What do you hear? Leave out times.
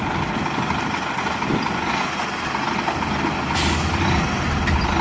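Heavy diesel earthmoving machinery working under load, engine pitch rising and falling as it pushes and eases off. A few sharp metallic clanks and a brief hiss break through the engine sound.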